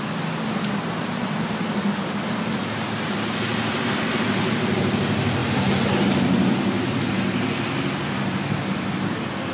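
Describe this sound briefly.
Steady heavy rain falling on a street, with a low engine hum in the first part.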